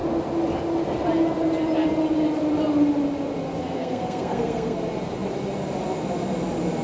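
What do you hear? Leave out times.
Cabin sound of a 2014 NovaBus LFS hybrid-electric bus, with its Cummins ISL9 diesel and Allison EP40 hybrid drive, in motion.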